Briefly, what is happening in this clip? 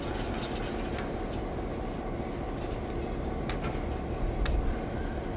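C&O 1309, a 2-6-6-2 articulated steam locomotive, rolling slowly along the rails.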